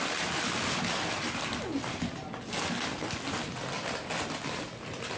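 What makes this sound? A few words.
play tunnel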